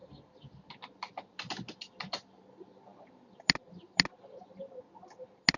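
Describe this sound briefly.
Computer mouse clicking and a keyboard being typed on.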